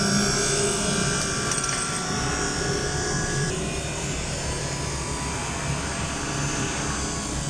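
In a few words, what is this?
electric motor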